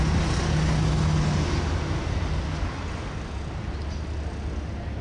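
Passenger train rolling away on the track, the low rumble of its wheels fading steadily as the last coach recedes.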